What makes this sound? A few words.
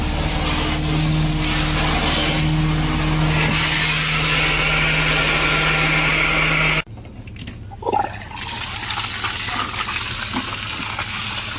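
carpet cleaner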